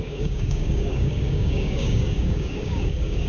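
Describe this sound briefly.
Boat engine running steadily, a dense low rumble.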